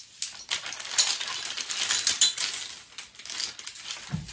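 Small pieces of old metal hardware, brass handles and little beady bits, clinking and rattling together as a hand stirs through them in a small basket. A soft low thump comes near the end.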